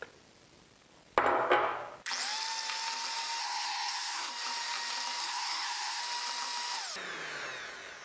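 Handheld electric mixer beating an egg into creamed cream cheese in a glass bowl: a louder burst as it starts about one and a half seconds in, then a steady motor whine for about five seconds, switched off and spinning down near the end.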